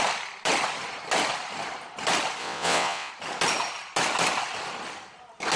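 Pistol fired in an IPSC stage: about ten sharp shots at uneven spacing, some in quick pairs, each with a short echoing tail.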